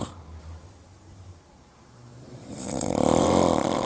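Loud, drawn-out staged snoring for the sleeping sultan character: one long snore dies away just after the start, then after a quiet gap of about two seconds another swells up and fades near the end.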